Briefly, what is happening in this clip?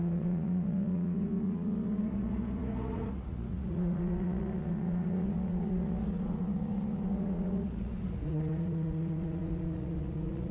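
Infiniti G35's 3.5-litre V6 pulling through the gears, heard from inside the cabin.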